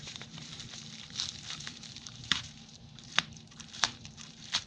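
Plastic packaging wrap crinkling and rustling as it is pulled off a small LCD screen by hand, with a few sharp clicks along the way.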